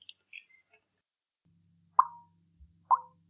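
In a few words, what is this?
water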